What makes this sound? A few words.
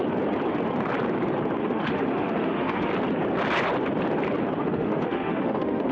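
car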